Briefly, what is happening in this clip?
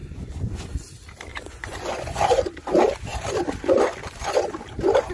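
Hand-cranked ice auger drilling through river ice.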